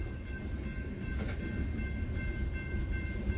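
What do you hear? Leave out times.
Freight train cars, open and covered hoppers, rolling past close by: a steady loud rumble of steel wheels on rail with scattered clicks.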